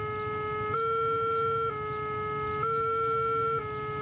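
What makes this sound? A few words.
level crossing alarm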